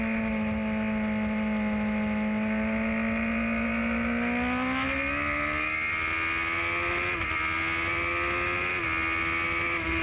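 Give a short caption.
Sport motorcycle engine at high revs, heard from on board at track speed, with wind rush.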